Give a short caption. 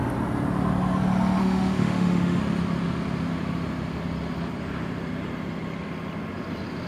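Diesel engine of a loaded rigid truck labouring up a steep grade as it passes.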